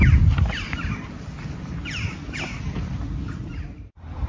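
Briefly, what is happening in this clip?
Birds calling.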